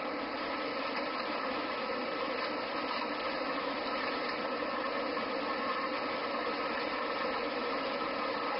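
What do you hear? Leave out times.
Steady cockpit noise of a DC-9 airliner after takeoff: engine and airflow rush picked up by the cockpit voice recorder's microphone, with a few faint clicks.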